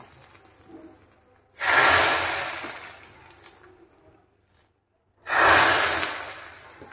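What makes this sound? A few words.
caramel sizzle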